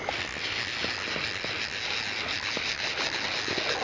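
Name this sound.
fly reel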